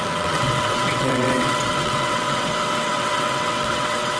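A machine running with a steady hum and several constant whining tones.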